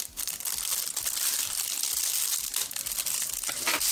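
Clear plastic wrapping crinkling as hands unwrap a small plastic slime container, a steady rustle broken by a few sharper crackles.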